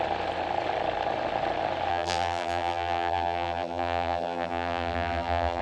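Countertop blender motor running steadily under load, churning frozen banana into thick, smooth banana nice cream.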